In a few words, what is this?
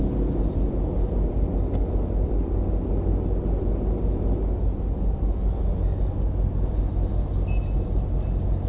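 ferry engine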